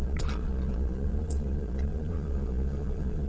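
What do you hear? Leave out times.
Steady low hum inside a car cabin, with a few faint clicks and mouth sounds as an iced drink is sipped from a lidded plastic cup and swallowed.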